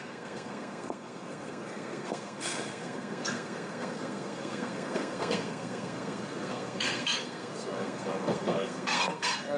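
Kitchen prep sounds: scattered sharp knocks of a chef's knife on a plastic cutting board and clinks of utensils and containers over steady background noise. The knocks come thicker near the end.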